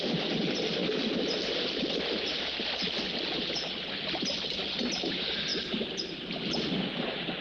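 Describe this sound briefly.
A swimmer doing the crawl in a pool.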